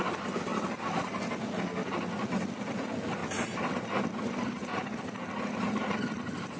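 Coach engine running with road noise, heard inside the cabin: a steady low hum with a constant rush and light, frequent rattles and clicks.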